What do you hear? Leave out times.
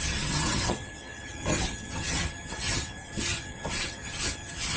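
Rubber floor squeegee pushed through soapy water over a wet rug and floor.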